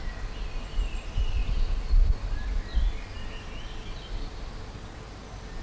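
Small birds chirping and twittering, with short rising and falling calls that thin out in the second half, over a low, gusty rumble of wind on the microphone.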